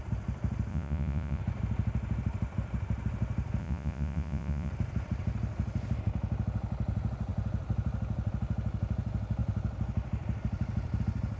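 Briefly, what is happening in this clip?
Warmed-up single-cylinder motorcycle engine idling steadily.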